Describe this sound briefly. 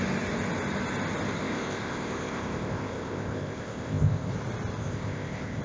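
Ocean surf washing up a sandy beach, with wind buffeting the microphone.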